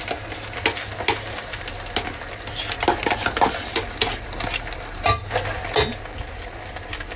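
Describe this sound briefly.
A metal slotted spoon stirring bow-tie pasta and cream in a stainless steel pot, with frequent clinks and scrapes of the spoon against the pot.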